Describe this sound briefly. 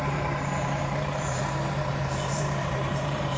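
An engine idling steadily: an even low hum that holds at one pitch.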